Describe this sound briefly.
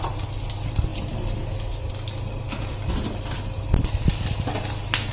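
Large-cut onion pieces sizzling as they fry in hot oil in a pan. Two sharp knocks of a utensil come first.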